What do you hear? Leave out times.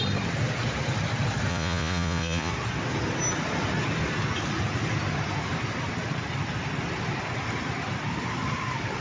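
Steady road traffic noise from passing vehicles, a low rumble with no break.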